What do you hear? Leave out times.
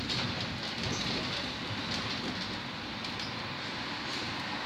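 Inside a Škoda 31Tr electric trolleybus under way.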